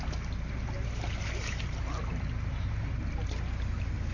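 Shallow muddy water sloshing and splashing faintly as hands grope through it for fish, over a steady low rumble.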